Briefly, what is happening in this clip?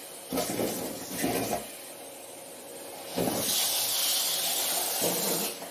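Vacuum cleaner running with a steady motor whine, its floor nozzle pressed onto a cardboard box of latex gloves.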